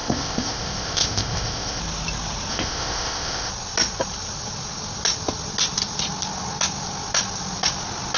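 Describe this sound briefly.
A large 1095 carbon-steel camp chopper knife chopping into green wood.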